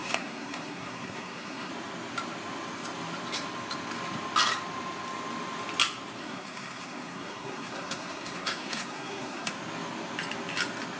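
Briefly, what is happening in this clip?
Tap water running steadily into a stainless steel sink while a clam knife pries open red clams. Scattered sharp clicks and scrapes of the blade and shells knock against shell and steel.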